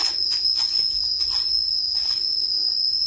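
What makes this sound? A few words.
insects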